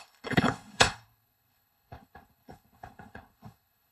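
Sharp plastic clacks, the loudest about a second in, then a run of lighter taps. They come from a stamp ink pad's plastic case being set down and opened and a clear acrylic stamping block being handled and tapped.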